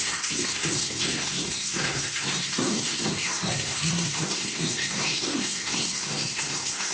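A group of young children shaking and beating tambourines, hand drums and maracas all at once: a continuous, irregular jingling clatter with no steady beat.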